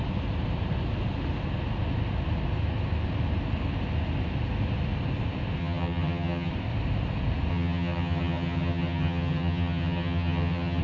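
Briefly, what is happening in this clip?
Boat engine running steadily with an even low drone and faint steady tones above it, mixed with rushing water and wind noise.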